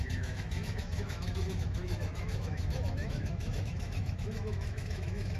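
A 1969 Dodge Charger R/T's 375-horsepower 440 big-block V8 running at low speed with a steady, deep exhaust note as the car pulls away. Voices talk in the background.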